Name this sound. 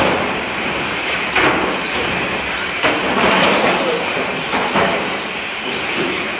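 RC car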